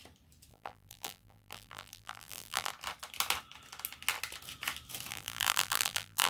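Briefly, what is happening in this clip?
Plastic packaging crinkling and rustling as it is handled.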